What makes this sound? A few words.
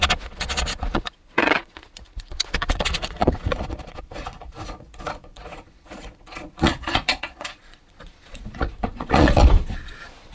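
screwdriver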